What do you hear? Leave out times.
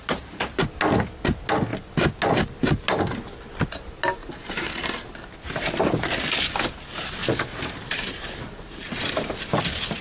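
Thin wooden poles being chopped and trimmed with a machete.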